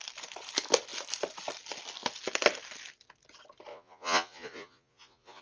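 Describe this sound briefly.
Trading card packaging being handled.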